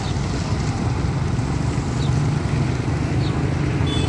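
Road traffic running steadily: the diesel engine of a semi-truck hauling a crane on a low trailer, with motorbikes passing close by.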